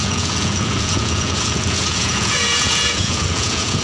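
Steady engine and road rumble heard from inside a moving vehicle. About two and a half seconds in, a vehicle horn toots once, briefly.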